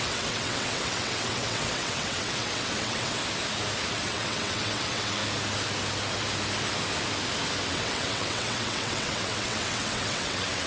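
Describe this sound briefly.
Milwaukee M18 FUEL 6-inch cordless angle grinder (2980-20) cutting into rusty steel.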